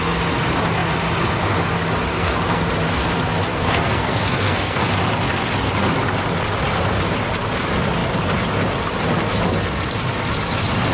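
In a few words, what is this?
beet harvester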